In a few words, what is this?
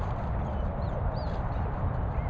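dog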